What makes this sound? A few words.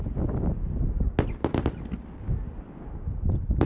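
fireworks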